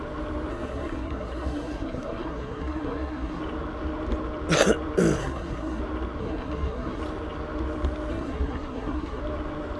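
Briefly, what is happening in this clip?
Bicycle rolling along a paved trail: a steady hum and low wind rumble on the camera microphone.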